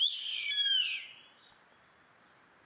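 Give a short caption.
Yellow-headed caracara calling.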